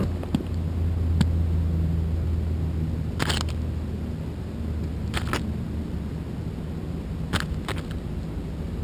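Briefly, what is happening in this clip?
Sparse light clicks and small crunches from a fledgling American robin shifting and stepping on gravel close to the microphone, over a faint steady low hum.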